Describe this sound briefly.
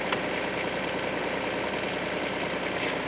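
Bobcat 320 mini excavator's diesel engine running steadily.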